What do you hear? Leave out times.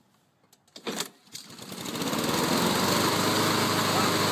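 Walk-behind lawn mower's Honda GC single-cylinder four-stroke engine being pull-started on choke. After a few faint clicks.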